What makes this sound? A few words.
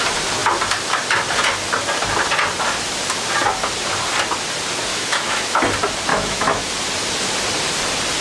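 wind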